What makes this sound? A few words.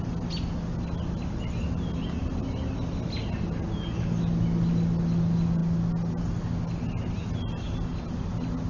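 bird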